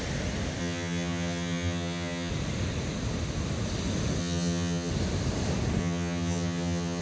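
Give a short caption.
Big surf breaking, a steady low rumble of waves with wind on the microphone.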